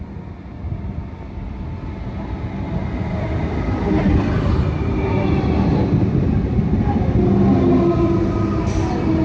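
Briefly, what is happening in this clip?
Aurizon freight train's diesel locomotive approaching on the track.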